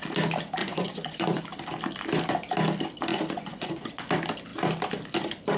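Vinegar pouring from a plastic bottle into a plastic measuring jug while a spoon stirs coarse salt into it, with many irregular clicks and scrapes of the spoon against the jug.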